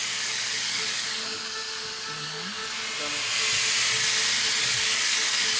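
Oxygen hissing steadily into a high-altitude pressure suit and its helmet as the regulator valve is opened to pressurise the suit; the hiss grows louder about three and a half seconds in.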